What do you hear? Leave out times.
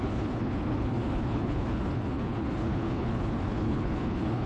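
Harley-Davidson Road King V-twin running steadily at highway cruising speed, with a constant rush of wind on the microphone; the level and pitch hold steady throughout, with no shifting or revving.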